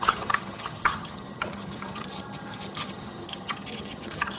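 Hands working inside a 1964 VW Beetle's metal headlight bucket at the parking light bulb holder, making irregular small clicks and scrapes, the sharpest in the first second and a half.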